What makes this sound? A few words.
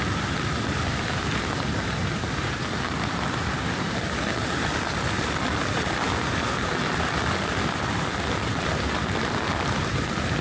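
rain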